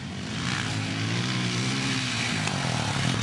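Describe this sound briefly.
Enduro dirt bike engines revving, the pitch rising and falling over and over as the riders accelerate and ease off.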